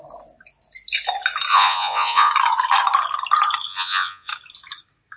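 Bottled tea being poured from a plastic bottle into a wine glass, a splashing pour that starts about a second in and runs for about three seconds.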